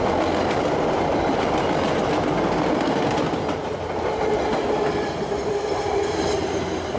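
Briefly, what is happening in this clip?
MBTA commuter rail coaches rolling past close by: a loud, steady rumble with the wheels clicking over rail joints.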